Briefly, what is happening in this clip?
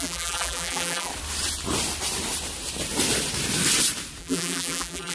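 Leaves and branches rustling and crackling in irregular bursts close to the microphone.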